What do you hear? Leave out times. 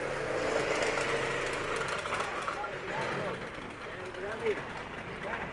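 City street sound.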